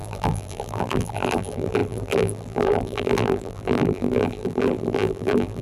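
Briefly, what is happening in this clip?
Close-miked chewing and biting of a dry chalk block.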